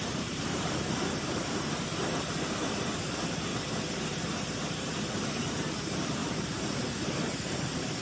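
Water jetting from a garden hose pistol spray nozzle onto a car wheel and tyre, rinsing it: a steady hiss of spray.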